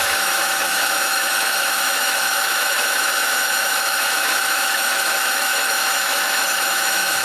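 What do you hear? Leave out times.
CNC milling machine spindle running steadily.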